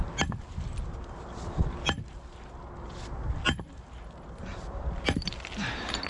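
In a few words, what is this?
sledgehammer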